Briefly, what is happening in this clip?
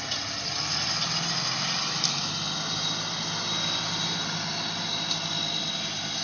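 Heavy Ashok Leyland 4x4 truck's diesel engine running as it drives over rough, sandy scrub ground.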